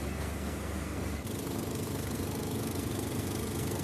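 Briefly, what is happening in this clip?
Processing-line machinery running steadily: a constant low hum under a rushing mechanical noise.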